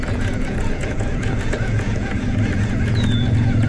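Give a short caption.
Steady low hum of a bow-mounted electric trolling motor pushing a small fishing boat.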